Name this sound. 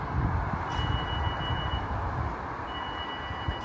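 level crossing alarm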